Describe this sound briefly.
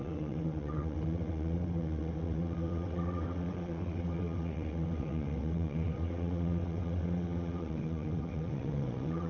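Heavy diesel engines of a Hitachi EX3600 mining excavator and a haul truck running with a steady low hum while the excavator digs and loads. Faint short high tones come and go over it now and then.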